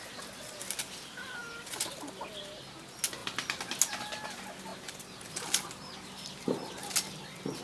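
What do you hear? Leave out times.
A chicken moving and flapping its wings among leafy branches: irregular rustles, snaps and wing flutters.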